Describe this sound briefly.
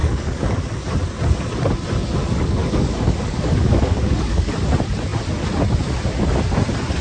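Small fishing panga running fast over open sea: heavy wind buffeting on the microphone over the steady drone of the boat's motor and spray rushing along the hull.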